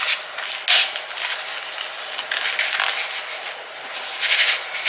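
Ghostek SoDrop 2 folding Bluetooth headphones being unfolded and put on: one sharp click about a second in, then faint handling and rustling of the plastic headband and ear cups.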